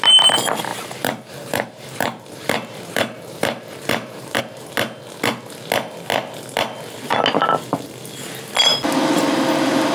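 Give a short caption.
Angle grinder cutting through a steel square tube.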